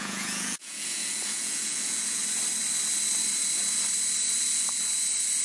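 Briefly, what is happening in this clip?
Toy RC helicopter's small electric motors and rotor blades spinning at full speed while it is held in the hand: a steady high whine over a whirring buzz.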